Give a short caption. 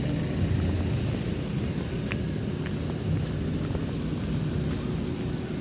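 Low, steady rumble of street traffic, with a couple of faint clicks.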